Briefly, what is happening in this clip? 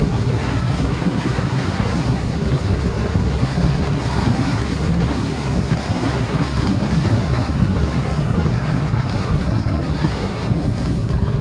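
Wind rushing over the microphone of a moving motorcycle, with the steady low note of a Honda H'ness CB350's single-cylinder engine underneath while cruising.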